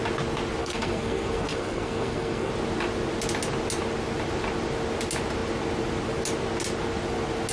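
Scattered light clicks at irregular intervals, some in quick clusters, over a steady low hum and faint hiss.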